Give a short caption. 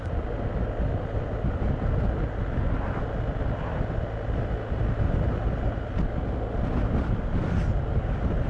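Steady wind rushing over the microphone of a BMW R1250GS motorcycle riding at road speed, with engine and road noise low underneath.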